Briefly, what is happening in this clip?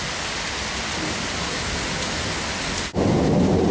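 Steady rain hiss.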